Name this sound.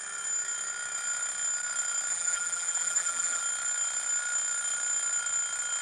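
bell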